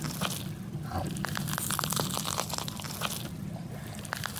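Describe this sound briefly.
Repeated crunching.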